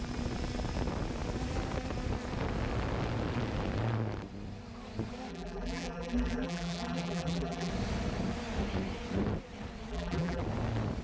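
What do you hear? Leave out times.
3DR Solo quadcopter's brushless motors and propellers running in flight, heard from the drone's own camera: a steady hum under heavy rushing wind noise from the propeller wash.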